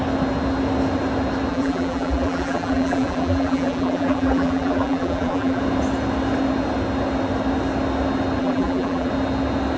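Steady machinery hum of an indoor ice rink's plant: a constant low drone over an even rush of air noise, unchanging in level.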